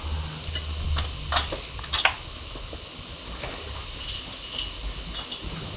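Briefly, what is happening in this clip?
Scattered small clicks and metallic clinks of hands working on parts of a car engine.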